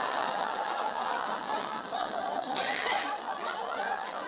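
Audience laughter, many people laughing together in one long, sustained laugh.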